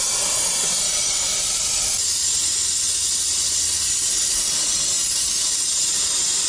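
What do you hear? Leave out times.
Welding a steel profile onto a trailer's brake shoe carriers.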